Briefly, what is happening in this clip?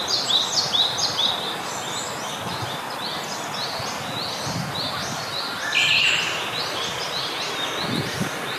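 Woodland birdsong: many small birds chirping constantly.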